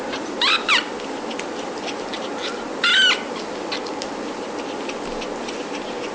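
Very young tabby kitten mewing: two short, high squeaks close together about half a second in, then one longer mew about three seconds in.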